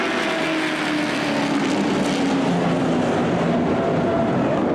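Several dirt-track race trucks' engines running loud as the field passes under the checkered flag at the finish, their engine notes sliding down in pitch.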